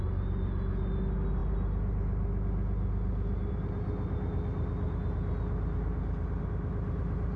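A fishing boat's engine running steadily under way, a constant low drone.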